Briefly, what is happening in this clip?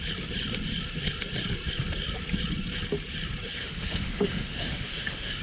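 Steady wind and water noise around a small outrigger fishing boat at sea.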